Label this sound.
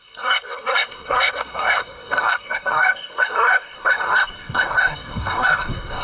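goose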